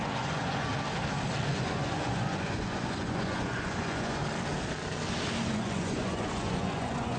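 A pack of bomber-class stock cars racing together, their engines running steadily under power as they pass.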